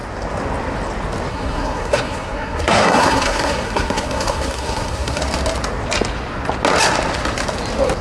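Skateboard wheels rolling on paving, then two hard slams about four seconds apart as the board and the skater's body hit the ground, with smaller clacks of the board in between.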